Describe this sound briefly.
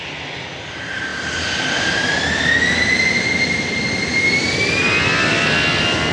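Airliner engines growing louder.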